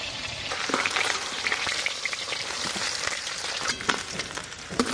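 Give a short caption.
Hot mustard oil sizzling in a wok after frying snakehead fish, with a metal spatula scraping and clicking against the pan as the fried pieces are lifted out.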